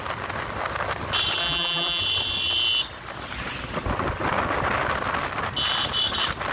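Wind and road noise from a moving motorcycle, cut through twice by a high-pitched vehicle horn: a long honk about a second in, and a shorter one about five and a half seconds in.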